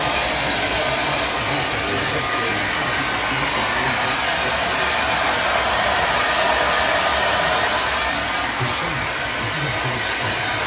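Handheld hair dryer running continuously on a steady setting, blowing into a soft-sided fabric pet carrier. The rush of air changes a little in tone midway as the nozzle is moved around inside the bag.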